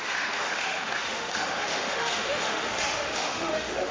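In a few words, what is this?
whistle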